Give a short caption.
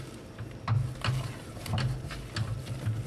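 Wooden spoon stirring a thick, half-melted cheese curd in a nonstick pot, with scattered knocks and scrapes of the spoon against the pot.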